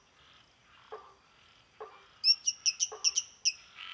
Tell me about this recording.
Recorded by an ORTF setup (Schoeps CCM4x2) on a Sound Devices Mixpre6, GPS: -22.392431, -44.553263, Sound Ref: BR-190812-07, Recorded during the Interativos 2019 organized by Silo